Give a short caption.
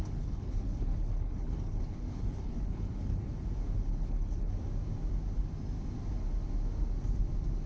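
Steady low rumble of city road traffic: car, motorbike and auto-rickshaw engines and tyre noise heard from within the traffic.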